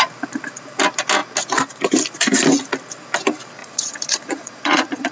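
Cellophane shrink wrap on a hockey card box crinkling and crackling in irregular bursts as hands pull and tear at it, the stubborn wrap not yet giving way.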